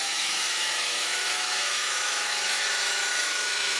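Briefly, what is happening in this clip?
Electric brick-cutting table saw with a large circular blade, running at speed with a steady whine.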